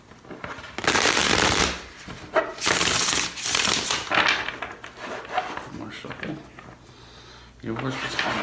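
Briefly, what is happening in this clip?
A deck of tarot cards being shuffled by hand.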